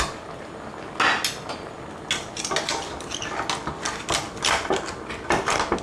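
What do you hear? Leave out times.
Metal tongs and a wooden spoon clinking and knocking against conch shells and the side of a stainless steel pot, in irregular clatters, as cooked conch are lifted out of the broth.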